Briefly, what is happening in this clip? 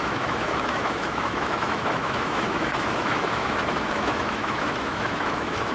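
Steady rain falling: an even hiss with scattered faint ticks of drops.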